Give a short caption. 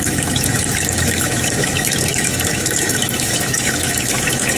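Aquarium water bubbling and trickling steadily, with many small pops of air bubbles breaking at the surface.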